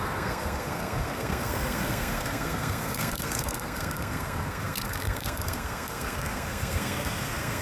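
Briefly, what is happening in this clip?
Bicycle riding along a road, with a steady low rumble of tyres and wind on the microphone and traffic in the background.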